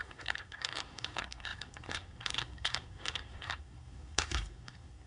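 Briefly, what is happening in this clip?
Hands handling Amazon Echo Buttons and their packaging: irregular small plastic clicks and taps, a few sharper clacks, and stretches of soft rustling.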